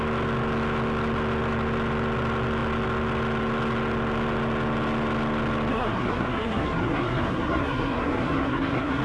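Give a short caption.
Powered parachute's engine and propeller running in flight, loud and steady.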